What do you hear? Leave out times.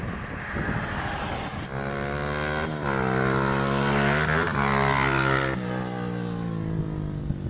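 Viar Cross X 200 ES dirt bike's single-cylinder engine, fitted with a GP7 aftermarket exhaust, accelerating up and passing by.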